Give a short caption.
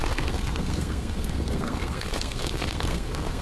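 Steady rain falling, a dense patter of drops with a low rumble beneath.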